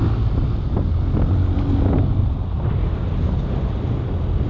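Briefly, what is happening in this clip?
A vehicle's engine running with a steady low rumble, revving up in several stretches, with occasional knocks as it drives a rough dirt track.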